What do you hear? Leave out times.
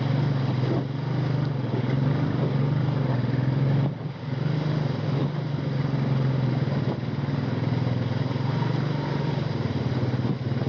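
Royal Enfield 350's single-cylinder engine labouring steadily in first gear as the motorcycle crawls over a flooded, rocky road.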